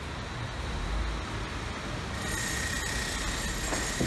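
Steady outdoor background noise of passing street traffic with a low rumble, and a faint steady high whine joining about halfway through.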